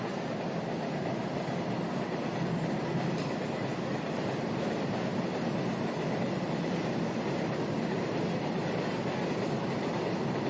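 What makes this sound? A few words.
freight train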